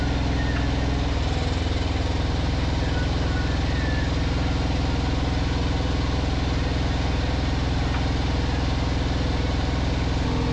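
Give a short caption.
Steady low hum of idling diesel semi-truck engines at a truck-stop fuel island.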